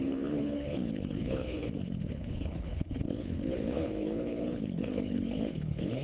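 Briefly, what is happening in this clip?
Motocross bike engine heard from a rear-mounted camera, revving up and dropping back over and over as the rider accelerates, shifts and rolls off around the track. The sound is muffled, with little above the low and middle range.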